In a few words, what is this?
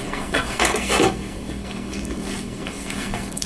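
room tone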